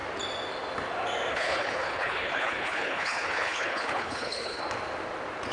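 A basketball being dribbled on a hardwood gym floor, with short high squeaks of sneakers scattered throughout.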